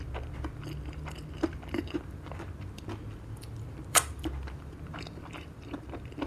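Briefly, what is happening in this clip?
Close-up sound of a person chewing a large mouthful of KFC Double Down fried chicken burger.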